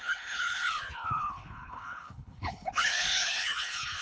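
A small child crying and screaming in fright while running: a long, high wailing cry that dies away about halfway through, then a louder, shriller scream from about three seconds in.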